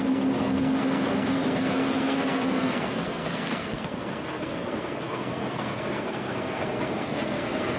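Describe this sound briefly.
Bertram sportfishing yachts' inboard engines running at speed, a steady low drone whose pitch changes a couple of times, over the rush of the wake and wind buffeting the microphone.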